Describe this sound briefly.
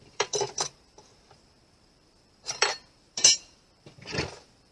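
Hand tools and screws being picked up and set down on a folding table: five short bursts of clinking and clattering. No power tool is running.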